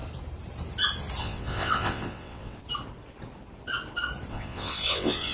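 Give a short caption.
Dog giving about five short, high-pitched yips or whimpers, spaced irregularly.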